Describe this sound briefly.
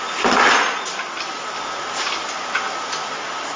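Steel parts of a single punch tablet press clanking as the machine is dismantled.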